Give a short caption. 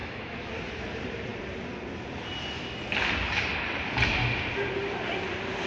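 Ice hockey play in an arena: sticks and puck clacking, thuds against the boards, and voices of players and spectators echoing in the rink.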